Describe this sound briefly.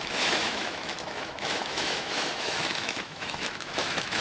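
Plastic packaging rustling and crinkling as clothes are handled and pulled from a bag.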